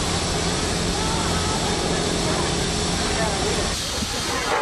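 Steady hiss of steam escaping from a worn-out 1913 Orenstein & Koppel 600 mm gauge steam locomotive, so run down that it makes only 4 bar of steam pressure.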